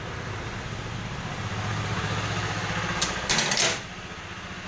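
A steady low machine hum with a fast flutter, which drops away at a brief loud clatter about three and a half seconds in; a quieter hum continues after it.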